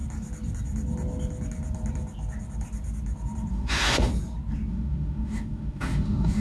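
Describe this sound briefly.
Coloured pencil (a Bruynzeel colour pencil) scratching across sketch paper as a red swatch is layered over, mostly faint.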